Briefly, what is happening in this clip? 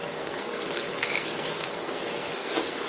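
Kitchen working noise: a steady hiss with a faint hum.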